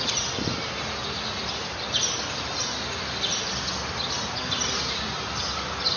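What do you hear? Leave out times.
Outdoor ambience.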